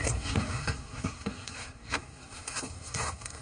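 Close handling noise: scattered light clicks, taps and rubs as hands and the camera move around the slack auxiliary drive belt and its pulleys. There is a louder knock right at the start, and the clicks grow fewer after about two seconds.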